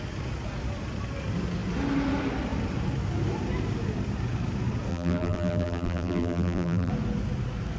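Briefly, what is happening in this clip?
Busy city street ambience: a steady rumble of passing traffic, cars and buses, with the voices of passers-by talking.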